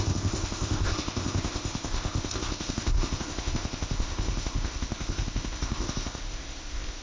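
Motorcycle engine running at a low, even beat, with a few light clicks, and then stopping about six seconds in.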